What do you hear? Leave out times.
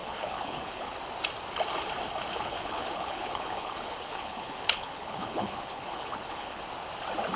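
Steady rush and ripple of shallow river water running over rocks. Scattered small splashes come from a kayak paddle.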